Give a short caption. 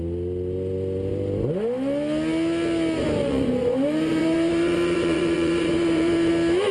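Rally buggy engine heard from on board. It fades in.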